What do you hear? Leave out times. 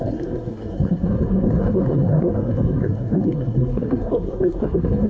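Underwater sound on a scuba dive: bubbles gurgling and rumbling over a steady hum carried through the water.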